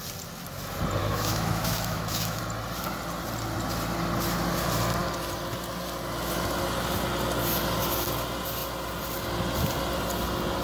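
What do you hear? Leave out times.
Kubota M6040SU tractor's diesel engine running steadily under load as it works through the field.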